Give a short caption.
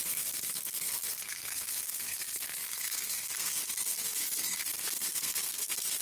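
Water from a garden hose spraying against the coil fins of a central air conditioner's outdoor unit: a steady hiss with crackling spatter.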